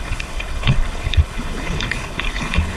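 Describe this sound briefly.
Muffled underwater sound picked up by a GoPro in its waterproof housing: a steady low rumble of water moving around the camera.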